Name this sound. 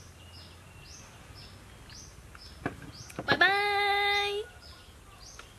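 bird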